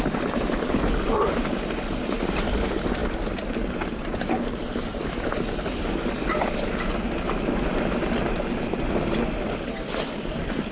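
Rocky Mountain Instinct full-suspension mountain bike ridden over rough dirt singletrack: steady tyre and trail noise with scattered rattles and knocks from the bike.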